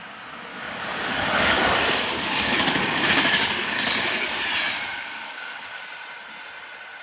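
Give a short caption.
Passenger train of blue-and-white Czech Railways coaches passing close: the rumble swells to a peak.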